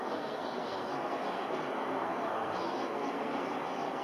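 Distant, steady rumble of a Boeing KC-767 tanker's twin turbofan engines as it flies on approach with its landing gear down. Short high chirps come and go over it.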